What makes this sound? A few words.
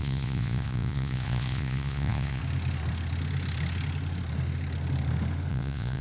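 tractor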